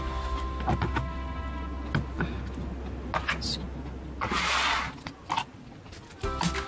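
Plastic lid of a takeaway soup bowl being pried off and the bowl set down on a wooden table: scattered light plastic clicks and taps, with a brief crinkle about four and a half seconds in and a sharper tap near the end.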